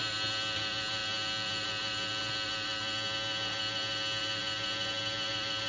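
Small DC motor of a 3D-printed toy washing machine running steadily after the motor swap: an even hum with a high, unchanging whine.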